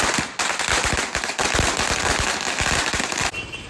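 A string of firecrackers going off in a rapid, dense crackle of bangs that stops about three and a half seconds in, followed by one single louder bang near the end.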